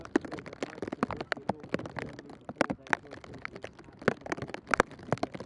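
Footsteps of a group of footballers jogging on grass: many irregular, sharp steps overlapping, several a second.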